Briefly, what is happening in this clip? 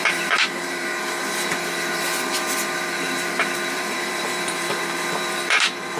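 Wooden rolling pin working gingerbread dough on a floured worktop.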